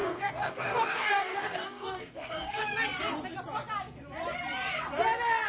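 A group of shoppers shouting angrily over one another at someone who refused to wear a mask, with several voices raised at once.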